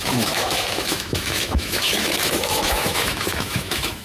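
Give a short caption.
Paper being handled by hand, with irregular crinkling, rustling and tearing, and a few soft thuds in among it.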